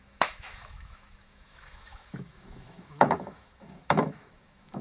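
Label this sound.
boat knock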